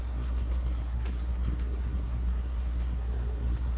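Steady low hum on the meeting's microphone feed, with a few faint clicks over it.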